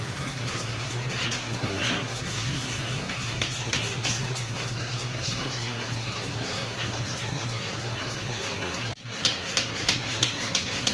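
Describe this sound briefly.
Forging-shop machinery running with a steady low hum and a loud clattering din, with scattered knocks.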